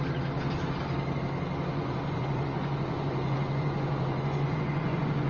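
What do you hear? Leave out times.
Nissan Diesel KL-UA452KAN city bus under way, its diesel engine running steadily with small changes in pitch as it drives.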